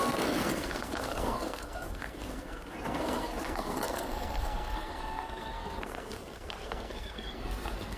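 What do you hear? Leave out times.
Traxxas Rustler 4x4 VXL RC stadium truck driving hard on loose gravel, its brushless motor whining up and down. Gravel crunches and sprays under the tyres in about five louder passes.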